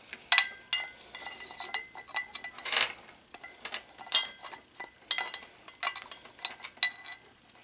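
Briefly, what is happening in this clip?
Security-camera mounting parts being handled: irregular clicks and knocks of the plastic bracket, metal junction-box base and cable connectors against each other and the table.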